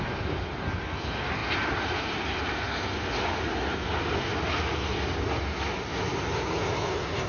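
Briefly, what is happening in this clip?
Jet engine noise of a Boeing 737-800 on final approach to land, its CFM56-7B turbofans at approach power.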